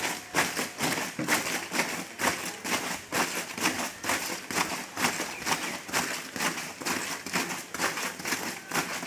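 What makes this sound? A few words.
marching footsteps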